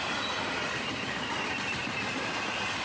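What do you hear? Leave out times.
Intermodal freight train cars rolling past: a steady rumble of steel wheels on rail with a running clickety-clack of wheels over rail joints, swelling and easing slightly as the cars go by.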